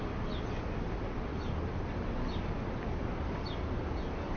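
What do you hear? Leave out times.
Steady hum of city street traffic.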